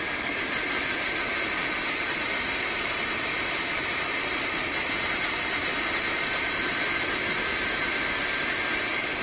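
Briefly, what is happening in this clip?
Large RC monster truck's motor and drivetrain whining at speed over tyre noise on the road, picked up by a camera mounted on the truck; the whine falls slightly in pitch.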